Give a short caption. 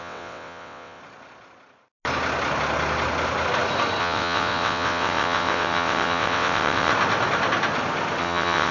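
Heavy diesel engines of a mobile crane and a heavy haulage truck running steadily while a locomotive hangs from the crane during the lift.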